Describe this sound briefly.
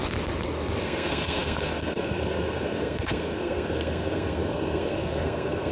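Steady rush of flowing creek water, with a few sharp clicks and taps from handling the landing net and fish.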